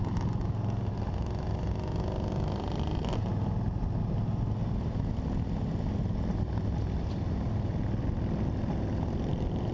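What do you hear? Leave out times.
Motorcycle engine running steadily at highway cruising speed, heard from the rider's seat with wind rush.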